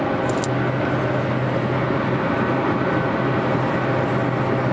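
Steady hum and rumble of a running vehicle engine, with a couple of light clicks near the start as stone arrowheads are handled.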